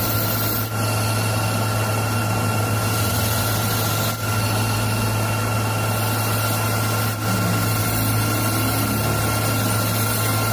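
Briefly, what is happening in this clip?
Metal lathe running while its carbide tool faces the crown of an aluminium piston blank: a steady motor hum with a hissing cut, with a few brief dips as the cut pauses.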